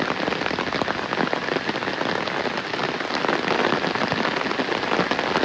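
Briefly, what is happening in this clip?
Heavy rain falling steadily: a dense, even hiss of countless drops hitting surfaces, with no let-up.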